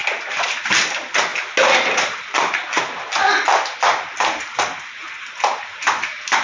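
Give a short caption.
Water splashing over a boy and onto a wet concrete floor: a run of sharp splashes and slaps.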